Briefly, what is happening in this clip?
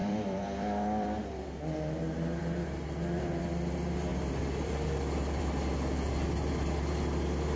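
Rally car engines revved hard: the Citroën Saxo rally car accelerates away through its gears.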